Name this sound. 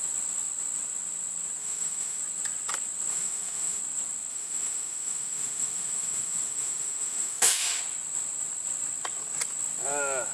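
air rifle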